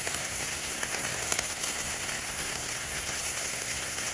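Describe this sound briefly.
Three Bright Star ice fountains, small silver spark-fountain fireworks, burning together, giving a steady hiss of sparks with a few faint ticks.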